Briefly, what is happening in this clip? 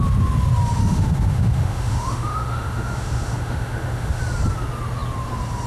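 Emergency vehicle siren wailing, a single tone rising and falling slowly, about three cycles.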